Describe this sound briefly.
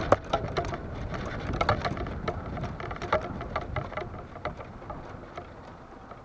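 Golf clubs clattering against each other in their bag on a moving golf cart.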